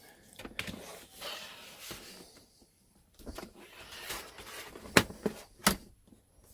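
HP 15 laptop's plastic case being handled and pressed together, with scraping and rubbing and two sharp clicks about five and six seconds in.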